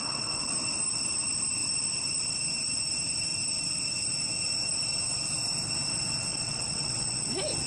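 Insects calling in a steady, unbroken chorus of high tones, with a short rising-and-falling animal call near the end.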